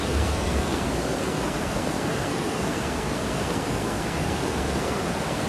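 Steady rush of flowing water, an even hiss with no breaks, with a low rumble swelling briefly now and then underneath.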